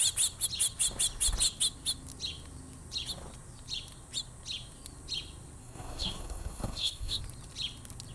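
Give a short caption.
Small songbirds at a seed feeder, house finches and house sparrows, chirping repeatedly in short high notes.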